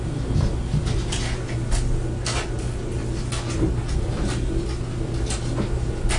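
Trading cards being handled and flipped in gloved hands, making faint, irregular light clicks, with a plastic pack wrapper among them. A steady low hum sits underneath.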